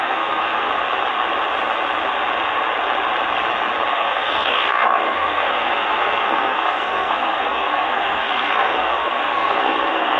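Sangean ATS-909X2 shortwave receiver in upper sideband mode giving out steady band noise as it is tuned up the 4 MHz band. About four and a half seconds in, a whistle sweeps quickly down in pitch as a signal is tuned across.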